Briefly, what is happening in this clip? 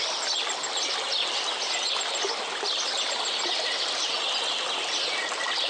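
Birdsong: many small birds chirping in quick, overlapping short calls throughout, over a steady soft wash of rippling water.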